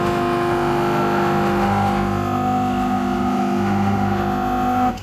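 Philips Saeco Xsmall espresso machine's vibratory pump running with a steady hum as water is pushed through the brew path and runs from the coffee spout into a glass cup. It stops abruptly near the end. Water reaching the coffee outlet shows the newly replaced steam/hot-water valve is working.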